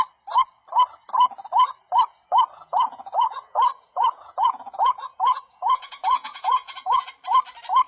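White-breasted waterhen calling over and over, a short rising note about two and a half times a second. A rustling joins about five and a half seconds in.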